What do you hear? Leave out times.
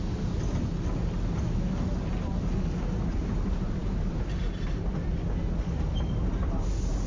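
Narrow-gauge Matheran Hill Railway toy train running, heard from an open carriage doorway: a steady rumble of wheels on the track.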